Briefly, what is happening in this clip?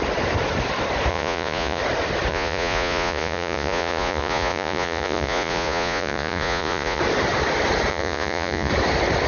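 Lake Superior surf breaking and washing up on a sandy shore, a steady rush of water, with wind buffeting the microphone.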